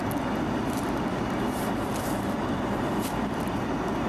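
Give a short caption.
Steady cabin noise of an Airbus A330-300 airliner in flight, an even rushing drone with a low hum.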